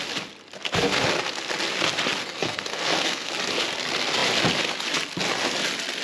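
Plastic salad and vegetable bags crinkling and rustling as they are rummaged through by hand, with a brief lull just before half a second in.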